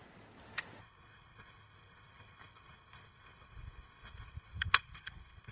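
Staple gun firing staples through netting into a wooden fence post: one sharp snap about half a second in, then a louder snap near the end followed by a lighter one.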